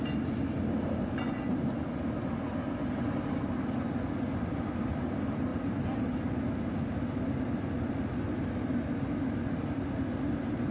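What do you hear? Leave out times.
Crawler-mounted borewell drilling rig running steadily while drilling, a constant low mechanical drone, with a few faint squeaks and clicks.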